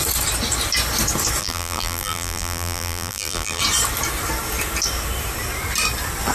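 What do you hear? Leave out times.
Light, scattered clinks of a metal spatula against a karai as raw-banana koftas are turned over in the frying oil.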